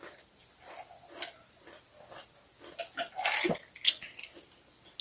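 A person sipping and swallowing a cocktail from a plastic cup: faint mouth and swallowing sounds with small clicks, and a louder cluster of sounds about three seconds in as the cup comes away from the mouth.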